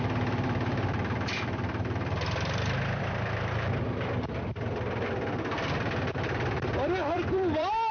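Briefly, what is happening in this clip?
Tractor engine running steadily at idle.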